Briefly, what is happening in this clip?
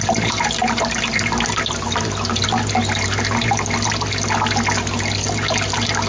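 Water from a Hummingbird Playground Fountain's small jets splashing and dripping steadily.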